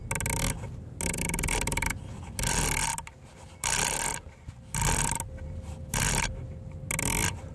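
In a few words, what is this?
mechanism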